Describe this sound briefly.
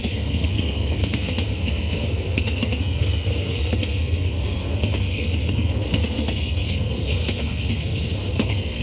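Double-stack intermodal container cars of a Norfolk Southern freight train rolling past at low speed, a steady, unbroken rumble of wheels on rail.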